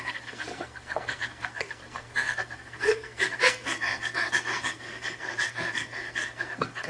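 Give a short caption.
A person panting heavily in short, quick breaths, over a steady high ringing tone.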